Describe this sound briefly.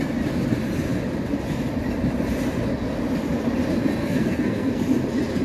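Norfolk Southern mixed manifest freight cars (tank cars, covered hoppers and boxcars) rolling past at close range: a steady rumble of steel wheels on rail, with irregular clicks and clacks as the wheels cross rail joints.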